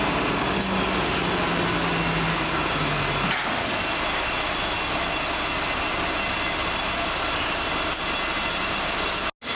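Steady machinery noise from a mobile crane on a building site: a low engine hum that steps down in pitch and stops about a third of the way in, over a constant loud hiss. The sound cuts out for an instant near the end.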